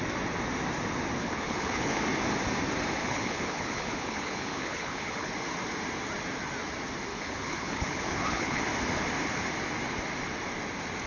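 Small sea waves breaking and washing up over a rocky shore: a steady surf hiss that swells louder twice as the wash comes in.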